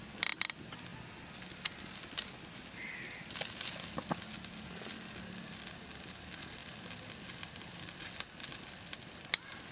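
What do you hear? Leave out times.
Wood fire crackling in a clay cooking stove under a wok of simmering water.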